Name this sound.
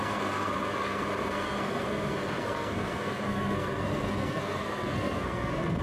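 tractor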